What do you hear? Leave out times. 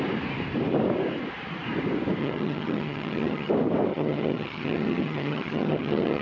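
A Boeing 737 airliner's twin turbofan engines running as it taxis and turns on the runway.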